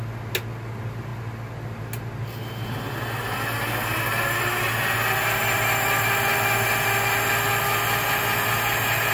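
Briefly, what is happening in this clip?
Mini metal lathe's electric motor running with a steady whine.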